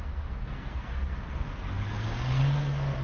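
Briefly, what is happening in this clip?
City street traffic: cars driving past with a steady rumble of engines and tyre noise.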